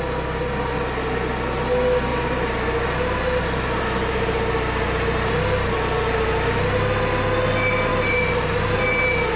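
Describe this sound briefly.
Forklift running and being manoeuvred, a steady whine that rises and falls in pitch as it moves, over a low rumble.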